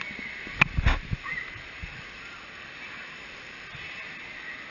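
Steady wash of water noise in an indoor waterpark's shallow splash pool, with a couple of sharp knocks about a second in.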